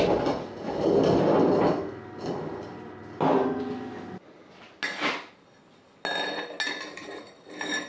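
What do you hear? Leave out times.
Metal fabrication: sheet-steel parts of a wood-chipper housing knocking and scraping on a steel welding table, with short crackling bursts of welding.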